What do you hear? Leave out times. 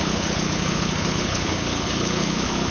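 Portable generator's small engine running steadily under load, with an even hum that does not change.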